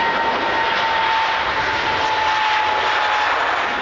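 Jet airliner passing close, its engines giving a loud, steady rush with a whine on top that slowly drops in pitch and fades near the end.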